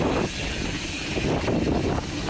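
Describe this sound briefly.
Mountain bike rolling down dirt singletrack: wind buffeting the microphone over a rumble of tyres on dirt, with frequent knocks and rattles from the bike over bumps.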